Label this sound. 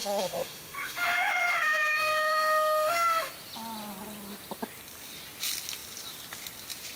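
chicken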